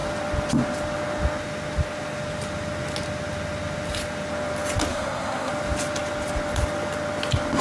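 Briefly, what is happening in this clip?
Folded-paper origami toys handled on a wooden tabletop: scattered soft taps and paper crinkles as they are pressed, picked up and set down.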